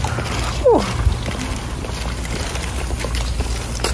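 Footsteps on a concrete sidewalk, with one short loud sound falling in pitch about a second in.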